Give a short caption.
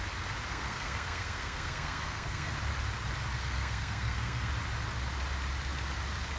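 Steady splashing hiss of a pond fountain's spray falling back onto the water, over a low rumble.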